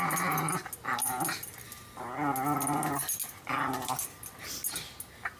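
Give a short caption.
Welsh Terrier growling with a metal water bowl held in its mouth, in three long bouts separated by short pauses, with scattered light clicks between them.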